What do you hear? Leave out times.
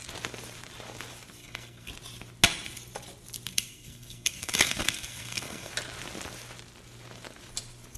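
Hands crushing and crumbling pink reformed (paste-and-powder) gym chalk blocks in loose chalk powder: steady crunching and crackling, broken by several sharp snaps as pieces of block break off.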